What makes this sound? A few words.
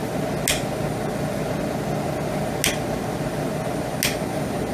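rotary knob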